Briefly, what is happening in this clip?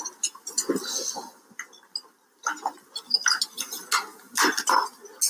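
Irregular clatter and clinks of dishes and cutlery, with a few brief murmured voices, in a film's prison scene.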